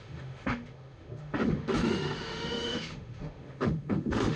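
Air hissing from a car tyre's valve in short bursts of about a second each, with a thin whistle, as the tyre pressures are checked and set.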